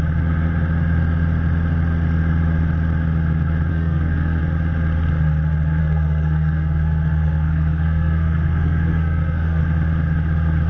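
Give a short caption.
ATV engine running steadily under load as it tows a sled over snow.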